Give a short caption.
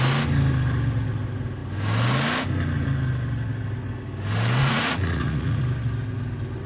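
A 1968 Chevrolet Impala's engine and exhaust being revved again and again.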